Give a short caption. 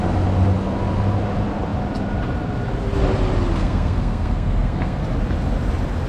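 City street traffic: car engines and tyres in a steady low rumble, with cars passing by now and then.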